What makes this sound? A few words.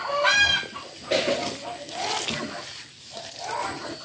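chicken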